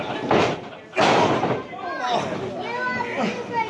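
Thuds of a pro-wrestling bout in the ring, a wrestler's body and strikes hitting the canvas, sharp and loud about a second in and again just before the end, among shouting voices of a small crowd.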